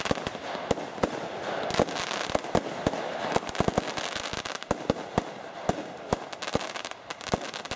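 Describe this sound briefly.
Wolff Goblin Nation fireworks firing a rapid, irregular run of shots.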